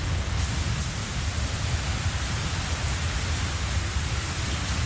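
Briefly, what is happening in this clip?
Typhoon wind: a loud, steady rush of storm wind with a deep rumble beneath it, holding at much the same strength throughout.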